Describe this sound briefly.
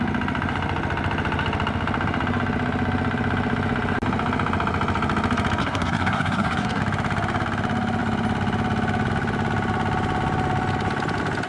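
Single-cylinder diesel engine of a Kubota RT120 walk-behind power tiller running hard under load as it drags a trailer of rice sacks through mud.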